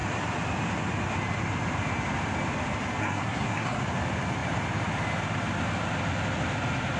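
Steady industrial rumble and hiss of a coal terminal's running conveyor belts and shiploader, with a faint high whine.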